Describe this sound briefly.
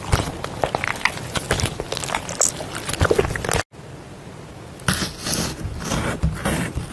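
Dark, sticky slime squeezed and squished by hand, giving many short wet clicks and pops.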